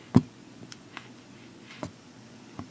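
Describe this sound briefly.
Light taps and clicks of a finger or stylus on an iPad touchscreen while a page is dragged across it: a handful of separate clicks.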